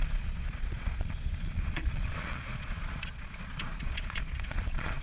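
Wind buffeting the microphone with a steady low rumble, with a handful of sharp taps and clicks over it.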